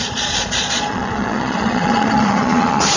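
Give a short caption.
Indian Railways WAP-7 electric locomotive passing close by at speed, the rumble of wheels on rail growing louder.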